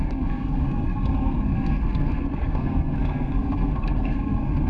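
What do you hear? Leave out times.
Steady low rumble of a bicycle ride on a gravel path: the tyres roll over gravel and wind buffets the GoPro's microphone.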